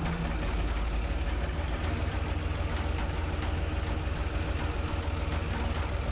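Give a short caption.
UTB 445 tractor's diesel engine running steadily while driving, heard loud from inside the cab as a low drone.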